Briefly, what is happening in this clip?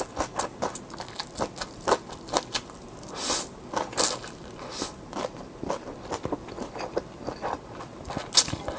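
Close-miked eating of instant yakisoba noodles: noodles slurped in from chopsticks in several longer rushes, between them a steady run of wet chewing and lip-smacking clicks.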